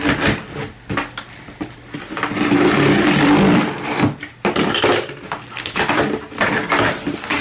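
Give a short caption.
Cardboard shipping box being handled and cut open with scissors: scattered knocks and scrapes on the cardboard.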